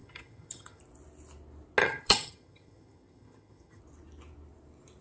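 Metal fork set down on a wooden cutting board: two sharp clacks a fraction of a second apart about two seconds in, with a few faint small clicks around them.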